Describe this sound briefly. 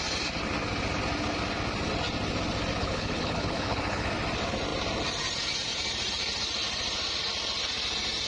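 Homemade circular table saw running steadily on its drive engine, the big blade ripping boards lengthwise into rafters.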